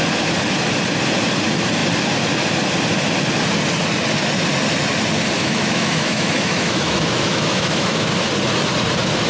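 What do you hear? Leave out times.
Steady rushing of flowing water, a stream or waterfall.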